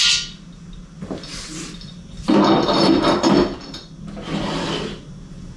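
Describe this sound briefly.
Small-block Chevy main bearing caps being set down one at a time on a table.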